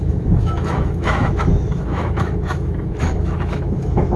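Metal spatula scraping and clinking against a cast iron skillet as diced fried potatoes are turned, a series of short irregular scrapes and taps over a low steady background hum.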